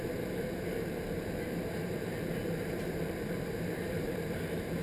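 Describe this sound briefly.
Indoor skydiving vertical wind tunnel running: a steady rush of air with a low hum from its fans.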